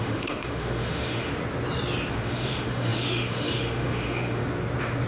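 The hardware on/off switch of an SK-8 touch wall switch clicking, a sharp double click about half a second in, as the switch is cycled to reset the unresponsive touchpad. Repeated short high chirps sliding downward sound throughout.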